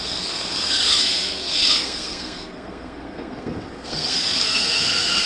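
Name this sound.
power drill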